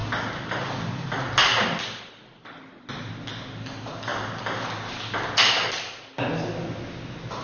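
Table tennis rally: the celluloid ball clicking sharply off the paddles' rubber and bouncing on the table in a quick, repeated rhythm as backhand loops are played. The sound cuts out briefly twice.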